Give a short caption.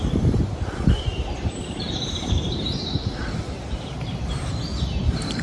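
Birds chirping and singing in the surrounding trees, with low rumbling buffets of wind on the microphone.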